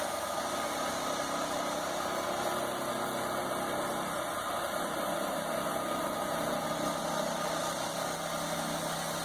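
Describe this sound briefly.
Heavy diesel machinery running steadily: a tracked aggregate-pier (Geopier) rig and a compact track loader, with a constant droning hum.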